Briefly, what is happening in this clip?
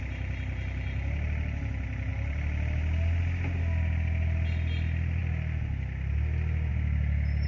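Small Komatsu compact wheel loader's diesel engine running under load as it digs into and lifts sand, the engine note swelling and easing several times as the bucket works.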